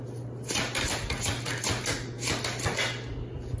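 Tarot cards being handled: a quick run of crisp clicks and flicks, starting nearly a second in and lasting about three seconds.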